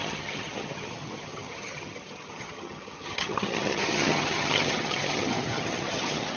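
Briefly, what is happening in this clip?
Small sea waves breaking and washing back.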